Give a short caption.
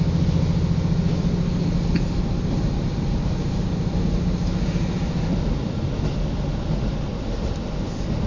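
KiHa 40 diesel railcar heard from inside the cabin: the underfloor diesel engine drones steadily over the low rumble of wheels on rail.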